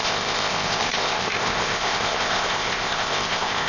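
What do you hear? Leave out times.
Heavy rain pouring onto a car's roof and windshield, heard from inside the cabin as a steady hiss.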